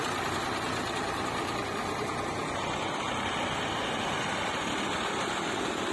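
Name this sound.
tractor engine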